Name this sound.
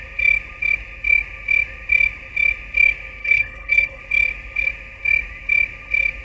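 cricket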